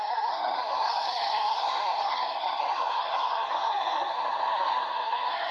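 Onboard sound decoder of an HO scale Athearn GE P42DC model locomotive playing its diesel engine sound through the model's small speaker as the locomotive runs past: a steady, hissing roar, thin with little bass.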